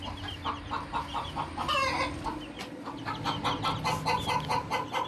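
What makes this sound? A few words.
chicks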